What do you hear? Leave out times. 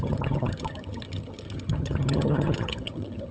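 Scuba diver breathing through a regulator underwater.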